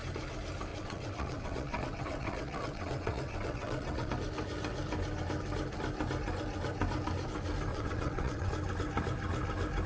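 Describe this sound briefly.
Motor-driven meat grinder running steadily as it crushes Orbeez water beads through its grinding plate.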